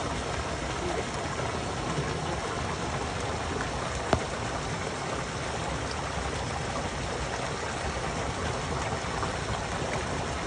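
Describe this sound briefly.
Steady rushing of a mountain stream.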